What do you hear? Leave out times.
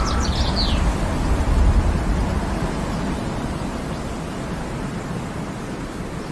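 Forest ambience.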